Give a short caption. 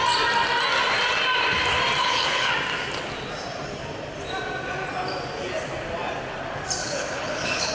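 Futsal players shouting and calling to each other on an indoor court, with occasional thuds of the ball being kicked and bouncing on the wooden floor, echoing in a large sports hall.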